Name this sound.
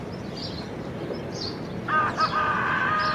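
bird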